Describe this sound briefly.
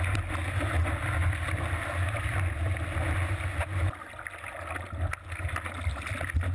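Whitewater rushing and splashing around a surfboard as it is paddled and ridden through small breaking waves, heard through a board-mounted action camera, with a heavy low rumble of wind and water buffeting the microphone that swells and eases.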